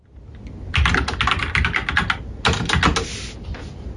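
Typing on a computer keyboard: a quick run of key clicks starting about a second in, a short pause, then a second run that trails off near the end.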